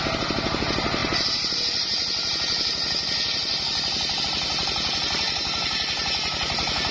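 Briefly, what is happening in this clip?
Engine-driven circular saw bench ripping a mahogany log lengthwise into boards, the engine running with a rapid, even pulse under the blade's cutting noise.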